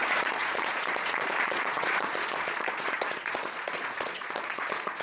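Audience applauding: many hands clapping in a dense patter that eases off slightly over the last couple of seconds.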